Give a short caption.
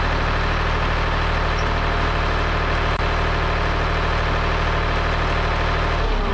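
New Holland L781 skid steer's Deutz F3L912 air-cooled three-cylinder diesel running after a cold start.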